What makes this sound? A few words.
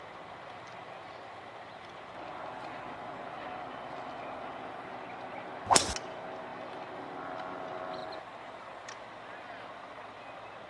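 golf club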